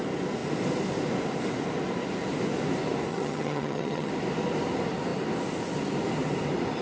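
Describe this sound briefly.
New York City subway train running past the platform: a steady rumble of wheels on rail that gradually fades as it pulls away.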